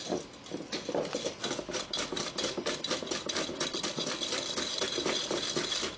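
Wire balloon whisk beating egg yolks and sugar in a glass bowl, clattering against the glass in rapid strokes, several a second. The yolks are being blanched, whisked until pale and fluffy.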